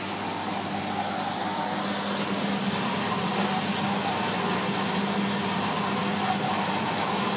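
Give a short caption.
Small gas-fired peanut roaster running, its belt-driven drum and motor humming steadily.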